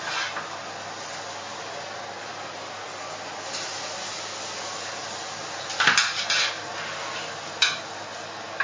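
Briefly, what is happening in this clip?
Metal kitchen tongs clinking and scraping against a metal baking tray as glazed pork spareribs are lifted off it: a few sharp clinks.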